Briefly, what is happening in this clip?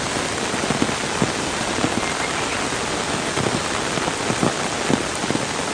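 Steady rain falling as an even wash of noise.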